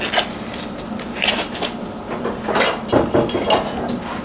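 Scattered soft knocks, clicks and rustles of hands handling things in a kitchen, including disposable gloves being pulled on, over a faint steady hum.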